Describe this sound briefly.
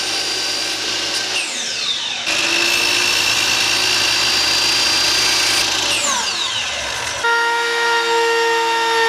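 Power tools working Baltic birch plywood in short clips.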